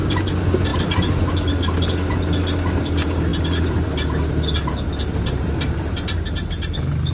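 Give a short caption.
Solid-axle S10 Blazer's engine running as it crawls a rough off-road trail.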